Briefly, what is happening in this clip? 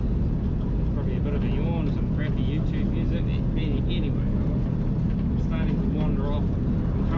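Morris Minor's four-cylinder engine and road noise heard from inside the cabin while driving: a steady low drone under the talk.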